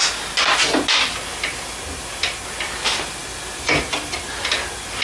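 Scattered light clicks and knocks from hands working inside a da Vinci Jr. 1.0 3D printer, pushing its print bed back and forth by hand. The sharpest knock comes about a second in.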